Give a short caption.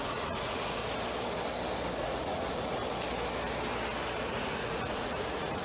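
Timesaver 37-inch wide-belt dry sander running: a loud, steady whirr and rush of air, with a faint high whine over it.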